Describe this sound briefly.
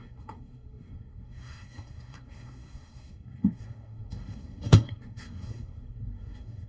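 Hand work on a wooden surface: repeated rubbing and scraping strokes, broken by about eight sharp knocks at irregular intervals.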